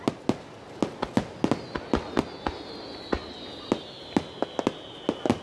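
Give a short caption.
Starmine fireworks barrage.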